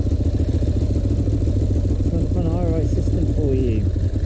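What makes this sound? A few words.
motorcycle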